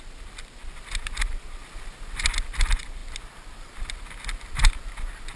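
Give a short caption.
Mountain bike rolling down a rough dirt trail: wind buffeting the microphone under irregular rattles and knocks as the bike goes over bumps.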